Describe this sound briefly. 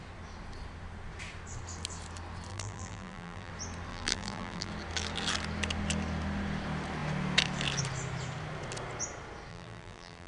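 Sheaths being peeled by hand off fresh bamboo shoots.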